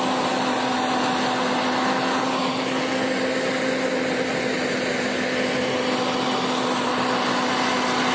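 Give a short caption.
Asphalt paver finisher running steadily: a constant engine and machinery drone with a steady whining tone.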